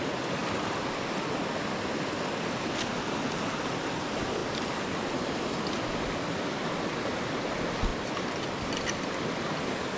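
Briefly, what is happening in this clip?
Small rocky stream rushing over rocks in shallow riffles: a steady wash of flowing water.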